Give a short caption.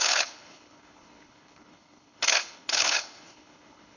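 Camera shutters clicking in rapid bursts, in clusters separated by short pauses.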